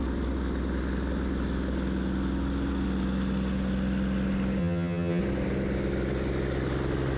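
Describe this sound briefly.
Heavy truck engines running steadily.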